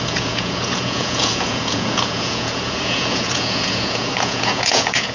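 Clear plastic lid being pressed onto a thin plastic takeaway food tub: a few sharp plastic clicks and crackles about four and a half seconds in, with one more a second later as the lid snaps shut.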